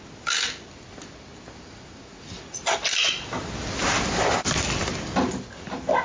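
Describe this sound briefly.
A caulking gun clicking as a bead of waterproof caulk is run along the panel's edge.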